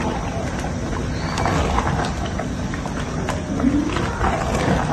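Wooden spoon stirring thick beans porridge in a large metal pot: low squelching and scraping, with a few light knocks against the pot.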